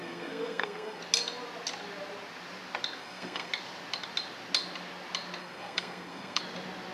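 Light, irregular metallic clicks and taps, about a dozen, as small parts are handled against the metal housing of a VE distributor-type diesel injection pump during assembly.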